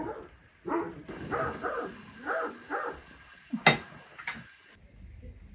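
A dog giving several short yelps and barks, then a single sharp click about four seconds in, after which only a faint low hum remains.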